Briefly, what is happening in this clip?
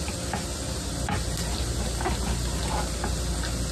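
Scattered light knocks and taps of a drinking glass pressed down on corn tortillas on a wooden cutting board, as rounds are cut out and pulled free.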